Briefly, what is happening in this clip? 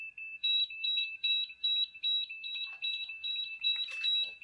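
Easy BBQ Bluetooth thermometer app's temperature alarm beeping from a smartphone speaker.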